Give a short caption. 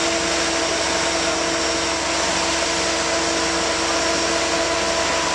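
Marine travel lift's engine and hydraulics running steadily while it holds a boat in its slings: an even mechanical drone with a few constant whining tones.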